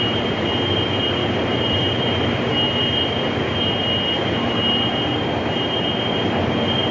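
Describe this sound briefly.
Steady rushing background noise of an underground metro station, with a constant high-pitched whine over it.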